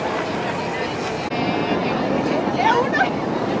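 Steady engine and water noise of a boat under way, with people aboard talking over it.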